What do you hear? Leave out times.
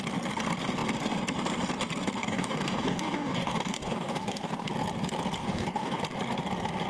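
Kids' ride-on toy truck converted to radio control, with a brushless motor driving it: a steady loud rolling rumble and drivetrain noise as it runs over asphalt and gravel.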